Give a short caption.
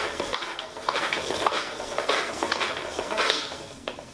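Kitchen clatter out of sight.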